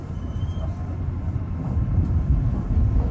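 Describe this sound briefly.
Rubber-tyred automated guideway train pulling away, heard from inside the front car.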